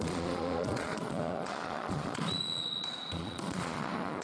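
Echoing thuds of a volleyball bouncing and striking in a sports hall, with a referee's whistle held for about a second midway, signalling the serve.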